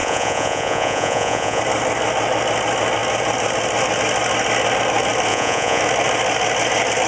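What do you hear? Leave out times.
Diesel locomotive engine running steadily with a fine even throb as the locomotive hauls its train slowly toward the crossing, growing slightly louder as it draws near.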